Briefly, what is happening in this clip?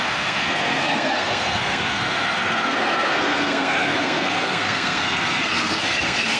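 Electric freight locomotive passing close by.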